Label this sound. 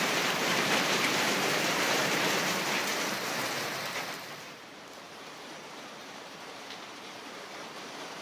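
thunderstorm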